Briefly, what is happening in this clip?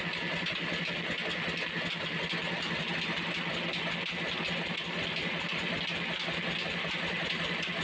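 Village atta chakki (flour mill) running and grinding wheat: a steady hum with a fast, even clatter over it.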